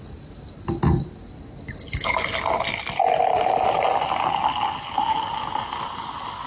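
Sparkling apple wine (Apfelsecco) poured from a bottle into a glass champagne flute, starting a little over one and a half seconds in after a light knock. The stream splashes and fizzes, its tone rising slowly as the glass fills.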